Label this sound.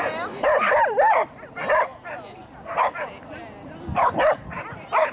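dog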